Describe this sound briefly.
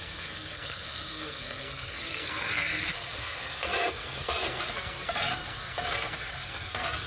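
Fish frying in oil on a large tawa griddle, a steady sizzle.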